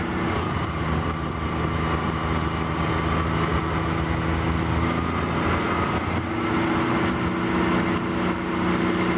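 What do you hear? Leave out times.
Truck-mounted crane's diesel engine running steadily while the crane lifts a load.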